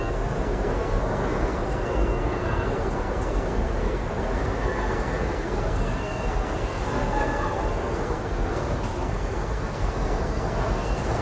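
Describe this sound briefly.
New York City subway train running past an underground station platform: a steady loud rumble and rush of wheels on rail.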